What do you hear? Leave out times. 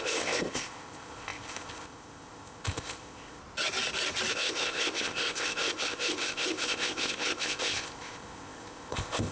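Hand saw cutting through a log in quick back-and-forth strokes, in two bouts.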